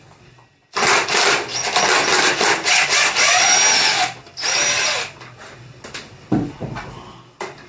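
Cordless drill/driver running in two bursts, a long one of about three seconds and a short one after, its whine rising and falling with the trigger. Quieter handling clatter and a couple of knocks follow.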